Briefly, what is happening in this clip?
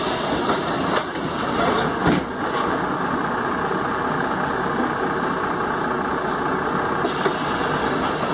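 Interior of a Jelcz 120MM/2 city bus.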